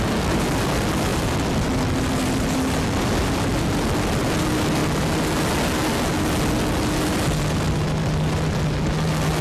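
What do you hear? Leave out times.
Onboard sound of an Ultimate 3D RC aerobatic plane in flight: loud wind rush over the microphone, with the motor and propeller running underneath as a hum that shifts in pitch several times as the throttle changes.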